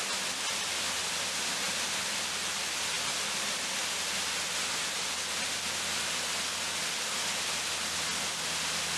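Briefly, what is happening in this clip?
Waterfall cascading down rock into a pool.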